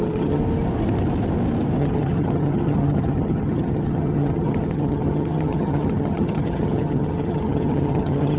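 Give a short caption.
Airbus A320 cabin noise through landing.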